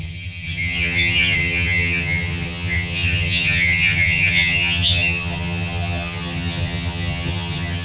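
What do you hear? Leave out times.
Outdoor mountain ambience: small birds twittering in four short bursts, over a low steady rumbling noise.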